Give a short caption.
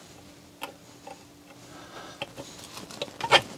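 Light clicks and knocks of metal parts being handled and set into place on the grinder's base casting.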